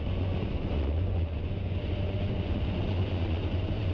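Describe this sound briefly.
Spec Miata race car's four-cylinder engine running hard at racing speed, heard from inside the car with wind noise.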